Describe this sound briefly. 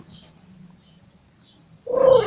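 Cats meowing.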